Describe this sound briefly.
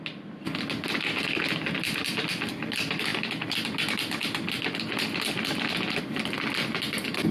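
Baking ingredients being handled at a glass bowl on a kitchen scale: rapid clicking, tapping and rustling in two long runs, with a steady low hum under the first run.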